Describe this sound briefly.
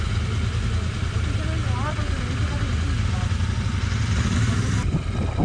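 Royal Enfield 650 parallel-twin motorcycle engines, several bikes together, growling at low revs in a steady, deep, even drone.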